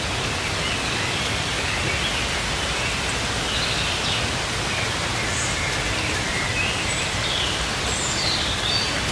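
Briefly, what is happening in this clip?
Outdoor ambience at dusk: a steady hiss of background noise with many short, high bird chirps and calls scattered throughout.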